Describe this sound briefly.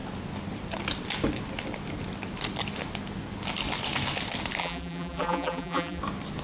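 Foil trading-card pack wrappers crinkling and tearing, with cards rustling and clicking as they are handled.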